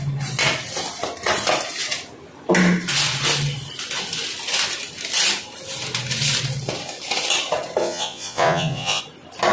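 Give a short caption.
Irregular light clinks, taps and knocks of hands and a silicone pastry brush working butter paper into a round aluminium cake tin.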